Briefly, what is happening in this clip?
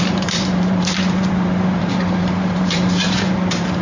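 Wooden cigar boxes and their sliding lids being handled: light clicks and scrapes of wood on wood.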